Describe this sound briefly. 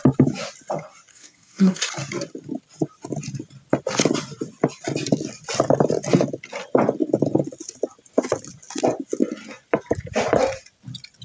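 Hamster moving about on the hard plastic floor of a playpen: irregular patters, scratches and small clicks that stop and start.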